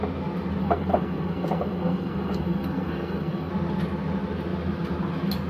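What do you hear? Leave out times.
Scattered knocks and clinks of a plastic mixing bowl and kitchen utensils being handled while raw chicken wings are tossed in seasoning powder, over a steady low hum.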